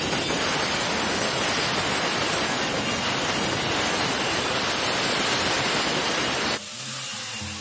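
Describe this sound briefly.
Handheld angle grinder cutting through a ceramic floor tile. It runs in several short cuts with brief breaks between them.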